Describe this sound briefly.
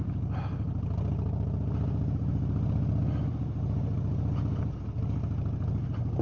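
Harley-Davidson Dyna Street Bob's air-cooled V-twin running at low, steady revs as the bike rolls along a rough gravel track, with occasional knocks and clatter from the stones and the bike.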